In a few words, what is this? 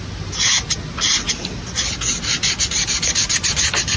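marker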